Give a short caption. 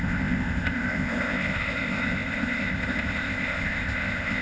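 Motorcycle riding at a steady cruising speed: engine drone mixed with wind and road noise, loud and even throughout.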